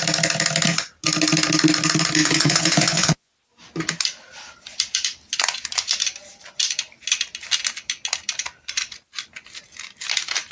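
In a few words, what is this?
toy mechanism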